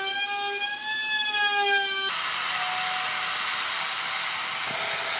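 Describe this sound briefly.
Electric power tool running with a whine that wavers in pitch.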